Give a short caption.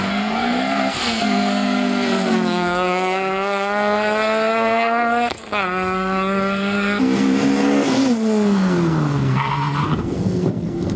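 Peugeot 306 rally car's four-cylinder engine revving hard, its pitch climbing through upshifts and dropping sharply as it brakes and downshifts for corners, with tyres skidding on the loose surface. Several passes are cut together, so the engine note changes abruptly a few times.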